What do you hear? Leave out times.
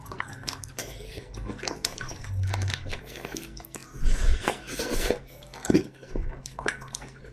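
Close-miked biting and chewing of chocolate-coated ice cream bars: the hard coating cracks and crunches with each bite, over and over, with quieter chewing between bites.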